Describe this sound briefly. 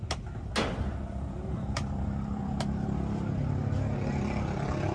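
A cleaver chops a large fish on a wooden block.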